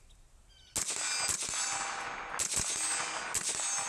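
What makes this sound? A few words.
rifle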